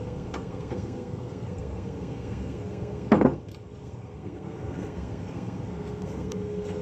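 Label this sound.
wooden mallet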